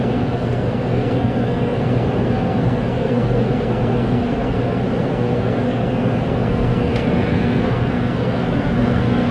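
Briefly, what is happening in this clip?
Blower door fan depressurising a house for an air-leakage test.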